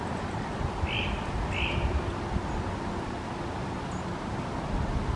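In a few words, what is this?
wren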